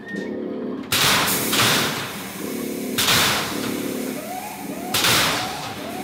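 Three loud hissing blasts from a fog jet on a haunted-house drop-floor prop, each about a second long, over a repeating droning tone in the background.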